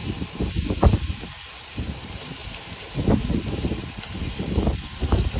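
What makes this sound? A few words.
grill sizzle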